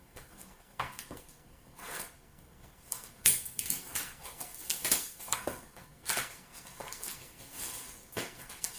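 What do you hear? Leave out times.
A cardboard trading-card box and a plastic card-pack wrapper being handled and torn open by hand: irregular crinkling and crackling.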